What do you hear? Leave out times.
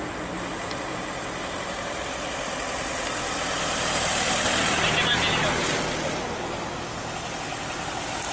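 A convoy of cars driving past close by, one after another. The first car's engine note falls in pitch as it goes by, and the passing noise swells and fades several times before easing off.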